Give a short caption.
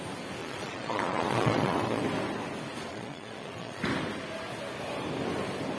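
Bowling alley lane noise: the rumble of bowling balls rolling down the wooden lanes and crashing into pins, in three swells, with a few sharp knocks between them.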